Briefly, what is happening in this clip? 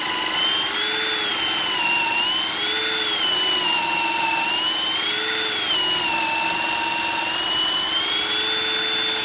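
DeWalt cordless drill boring a long bit into a carved wooden sculpture.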